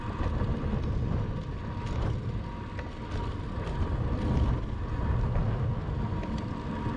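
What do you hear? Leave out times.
Wind buffeting the microphone and tyre noise from a bicycle riding at speed on a paved road.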